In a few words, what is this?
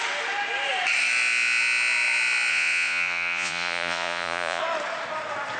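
buzzer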